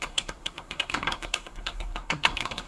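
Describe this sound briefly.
Typing on a mechanical keyboard fitted with lubed Healios silent linear switches (63.5 g) in an aluminium 60% case with an aluminium plate and GMK keycaps.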